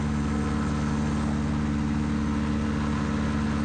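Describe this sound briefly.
Hirth F-23 two-stroke flat-twin engine of a Quicksilver MX Sport ultralight running steadily in flight.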